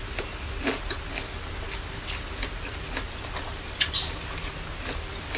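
Eating by hand at a meal: faint, scattered soft clicks and taps of fingers and food against china plates, with some chewing.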